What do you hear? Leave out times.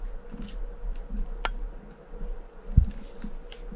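Small metal parts of a Penn International 20 fishing reel clicking and tapping as they are handled and worked loose by hand.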